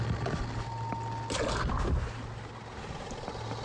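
Fishing boat's electric trolling motor humming steadily, with a thin high whine that cuts out just under one and a half seconds in. A brief loud rush of noise follows at about two seconds, with a few light clicks around it.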